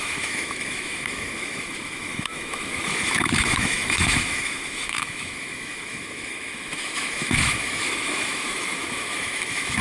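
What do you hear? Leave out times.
Whitewater rushing past a kayak on a steep mountain creek, with loud, short splashes at irregular intervals as paddle strokes dig in and waves break over the boat.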